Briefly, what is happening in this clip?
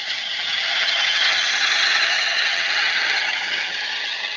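Model Class 153 railcar running across a model viaduct.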